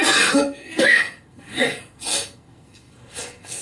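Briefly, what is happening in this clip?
A man coughing in a short fit of about six coughs.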